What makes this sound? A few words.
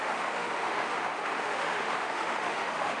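audience applause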